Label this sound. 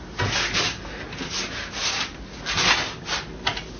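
pencil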